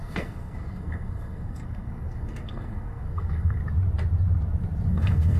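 A cat crunching dry kibble from a stainless steel bowl: a scatter of short, crisp crunches, over a low hum that grows louder near the end.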